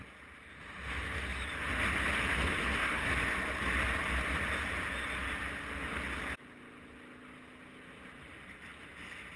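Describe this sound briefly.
Riding noise from a motorcycle on the move: wind rushing over the bike-mounted camera's microphone, with the engine underneath.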